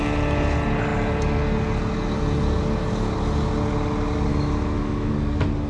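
A motor vehicle running steadily, with a constant hum over a rushing noise.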